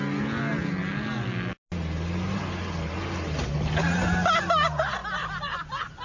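An off-road vehicle's engine revving in mud, then after a cut a pickup truck's engine revving up and down as it sits nose-down in a mud hole. From about three and a half seconds in, people shout excitedly over it.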